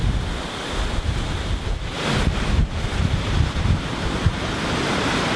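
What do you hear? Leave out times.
Rough sea.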